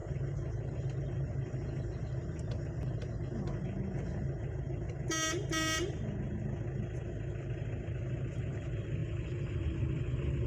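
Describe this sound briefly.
Car interior on the move: steady engine and road noise.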